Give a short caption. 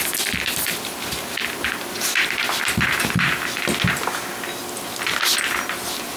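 Schipperke puppy shaking and wrestling a rope toy with a tennis ball: irregular thumps as the ball hits the floor.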